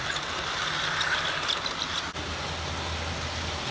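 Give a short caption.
Model trains running on a layout's track: a steady rolling rumble of wheels on rail with the hum of the locomotive motors.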